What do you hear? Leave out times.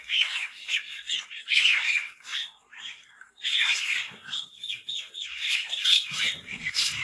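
A mixed flock of house crows and mynas squawking and chattering in bursts as they squabble over food, with short pauses between bursts.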